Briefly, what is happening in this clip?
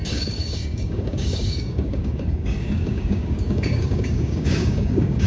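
Freight train boxcars rolling past close by: a steady low rumble of steel wheels on the rails, with high-pitched wheel squeals and sharp clicks coming and going above it.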